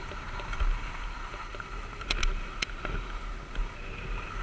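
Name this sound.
skis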